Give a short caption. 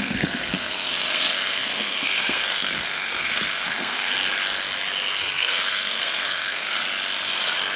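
Electric hair clippers running steadily while trimming the hair of a cow's tail switch.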